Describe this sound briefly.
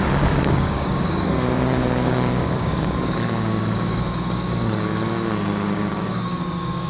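Electric motors and propellers of a GAUI 330X-S quadcopter in flight, heard from a camera mounted on the airframe: a steady whine whose pitch wavers slightly as the throttle changes, over a low drone.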